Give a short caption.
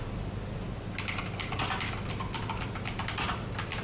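Computer keyboard typing in quick bursts of keystrokes with short pauses between them, over a steady low hum.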